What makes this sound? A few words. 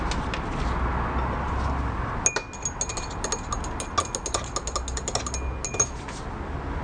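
stirring rod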